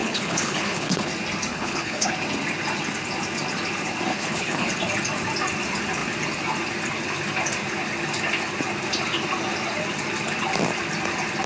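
Aquarium water running and dripping steadily, with scattered small clicks and one sharper click about a second in.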